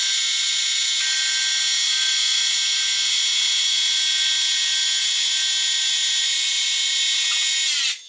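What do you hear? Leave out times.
AC TIG welding arc buzzing on cast aluminum in several short bursts, each starting and stopping abruptly, some opening with a falling whine.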